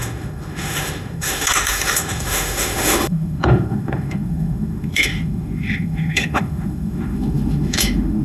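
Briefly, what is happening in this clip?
A metal fork clinking against a glass dish and a china plate while moving and picking up melon pieces.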